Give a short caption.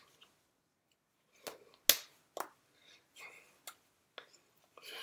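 Hands slapping and tapping against each other and the body during signing.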